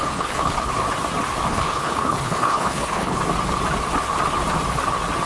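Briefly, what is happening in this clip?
Heavy rain falling on a tent, heard from inside as a steady hiss.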